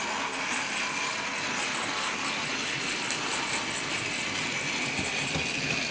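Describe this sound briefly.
Model railway 3F tank locomotive hauling a short freight of wagons over the track.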